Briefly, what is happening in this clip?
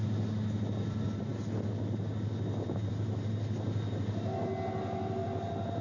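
Diesel locomotive GT 569 running under power, a loud steady low engine drone, with the wheels clicking and clattering over the rails.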